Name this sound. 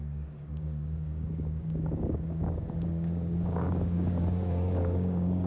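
vehicle engine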